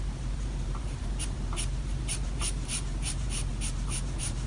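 Pencil strokes on drawing paper: short, scratchy strokes about three a second, starting about one and a half seconds in, faint.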